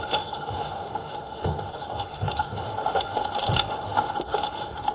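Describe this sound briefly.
Underwater sound on a coral reef: a constant crackle of sharp clicks over a steady whine at several pitches, with low rumbling surges now and then.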